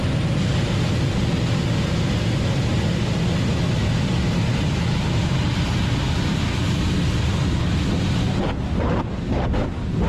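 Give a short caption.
Turbine jet engines of two jet-powered drag cars running at the starting line: a loud, steady rushing noise with a thin high turbine whine.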